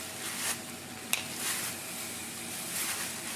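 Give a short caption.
Food sizzling on a hot flat-top steel griddle: ham slices, sliced onion and pineapple frying, with a steady hiss.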